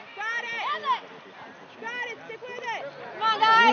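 Spectators and young soccer players shouting and calling out indistinctly during play, louder near the end.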